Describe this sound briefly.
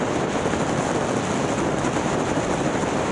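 Steady rush of wind over the microphone of a camera on a moving motorcycle, with the bike's engine and road noise mixed in beneath.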